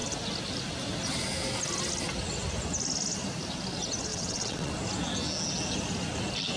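House martins giving short, buzzy, trilled chirrups several times, the longest near the end, over a steady low rumble.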